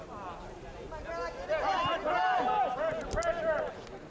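Distant, unintelligible calling voices from across the soccer field, several overlapping, rising about a second in. A single sharp knock about three and a half seconds in.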